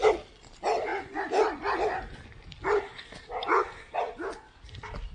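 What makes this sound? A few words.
dog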